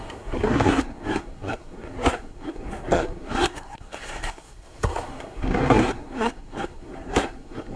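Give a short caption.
Soft shaved ice crunching as it is bitten and chewed close to the microphone, with handfuls squeezed and scooped from the tub.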